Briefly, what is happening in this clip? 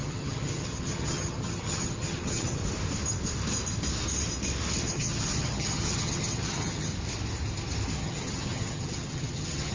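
Intermodal freight cars rolling slowly past on the rails.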